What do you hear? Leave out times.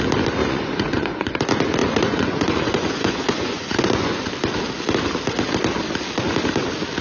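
Fireworks display.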